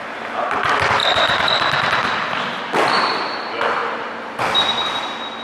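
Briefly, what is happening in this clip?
Basketball shooting drill on a hardwood gym floor.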